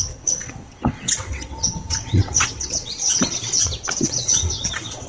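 Small birds chirping repeatedly in short high notes, with a few separate soft knocks of footsteps on a stone garden path about a second apart.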